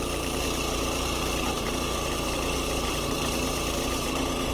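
Small pull-start engine of a mini bike running steadily under throttle while riding, its pitch holding even.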